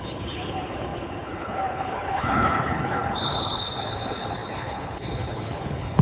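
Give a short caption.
Echoing sports-hall ambience of a youth football match.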